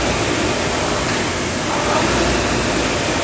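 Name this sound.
rowing machine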